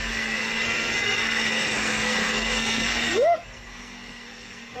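Electric hand mixer running steadily with a constant whine, beating chocolate cake batter; it cuts off about three and a half seconds in, followed by a brief voice.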